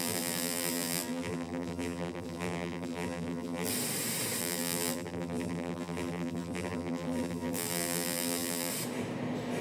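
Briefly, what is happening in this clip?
CNC spring coiling machine running while it coils ultra-fine 0.05 mm medical wire: a steady mechanical hum with a low drone.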